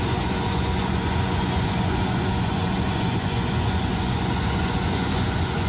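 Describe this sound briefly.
Bizon Rekord Z058 combine harvester's diesel engine running steadily, with a constant higher whine over the engine note.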